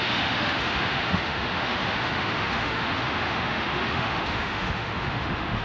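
Steady outdoor city street ambience in a snowstorm: an even hiss of traffic on wet streets, with a couple of faint ticks.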